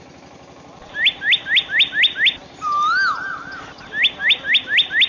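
Loud bird-like chirping starting about a second in. A run of six quick rising whistles comes at about five a second, then a longer call that rises and falls, and the same pattern repeats twice.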